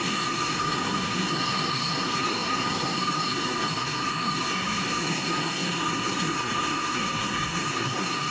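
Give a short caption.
MAP-gas hand torch burning with a steady hiss and a steady high whistle while it heats a copper pipe joint on a refrigerator compressor for brazing.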